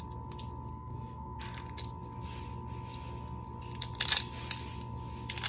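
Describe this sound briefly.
Small clear plastic bag crinkling and being torn open by hand.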